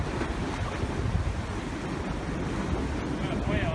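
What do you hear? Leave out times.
Surf washing against jetty rocks, with wind buffeting the phone's microphone.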